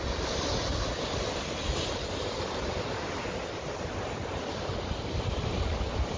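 Ocean surf breaking and washing over the rocks below, with wind rumbling and gusting on the microphone, the strongest gust near the end.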